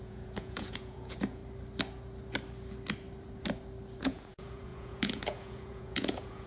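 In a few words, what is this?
slime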